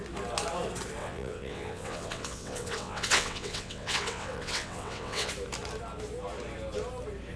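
Silver foil card-pack wrapper crinkling and tearing as it is pulled open by hand, with a few sharper crackles about three to five and a half seconds in. A faint voice runs underneath.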